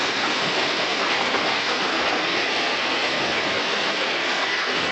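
Hurricane-force wind and driving rain blowing steadily and loudly through trees and palms.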